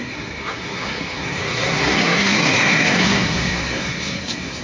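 A motor vehicle's engine passing by, swelling to a peak about halfway through and then fading away.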